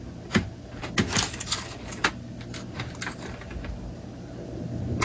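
Scattered light clicks and taps of a spatula and a plastic ricotta tub as ricotta is scooped out and scraped onto calzone filling, over a low steady hum.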